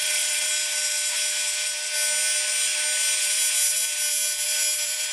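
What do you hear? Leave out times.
Argon TIG welding arc on a cylinder head, welding the crack between the valve seats.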